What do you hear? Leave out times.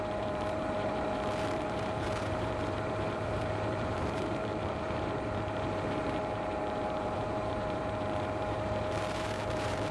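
Electric motor and propeller of a small RC plane running steadily in flight, a constant whine over wind rush.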